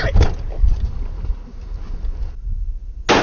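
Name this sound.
gunshot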